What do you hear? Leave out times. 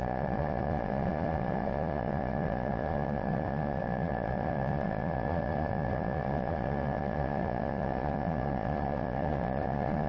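Cabin noise of a Bo 105 helicopter in cruise flight: its twin turboshaft engines and rotor running steadily, a constant high whine over a deep drone and rushing air.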